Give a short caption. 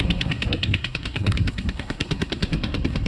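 Small engine running steadily with a rapid, even putter.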